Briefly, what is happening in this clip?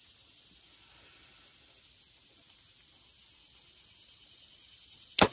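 A 62-pound compound bow shot.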